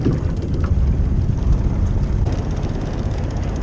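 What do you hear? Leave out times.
Steady wind rumble on the microphone over water lapping at a small boat.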